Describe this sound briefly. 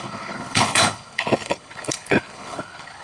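Metal parts clattering on a wooden workbench as a stripped angle-grinder gear head is handled and set down.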